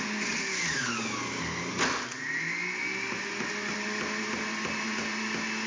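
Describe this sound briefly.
Hamilton Beach centrifugal juicer's electric motor running at high speed. Its whine dips in pitch and climbs back several times as produce is pushed down the feed chute and loads the spinning basket.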